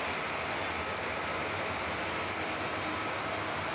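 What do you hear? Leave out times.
Steady jet aircraft noise, an even rush with faint whining tones, from a four-engine Airbus A340 airliner being pushed back by a tug.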